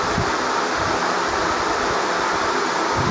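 Steady low hiss of background room noise, with a faint low thump shortly after the start and a soft low rumble about three seconds in.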